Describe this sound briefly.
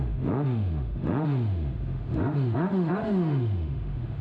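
Kawasaki Z1000's inline-four engine running loud through a Yoshimura muffler: idling, revved in quick throttle blips.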